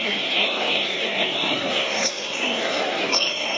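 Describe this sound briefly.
Several caged green-winged saltators (trinca-ferro) singing at once, their quick whistled phrases overlapping continuously, over a steady murmur of crowd voices.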